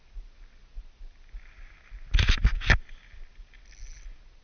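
Handling noise on a chest-mounted camera: low, uneven thumping on the microphone, and a loud cluster of knocks and rustling about two and a half seconds in.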